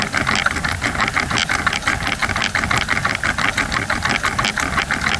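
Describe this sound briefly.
Outboard motor of a trolling boat heard underwater: a dense, rapid ticking over a steady whine.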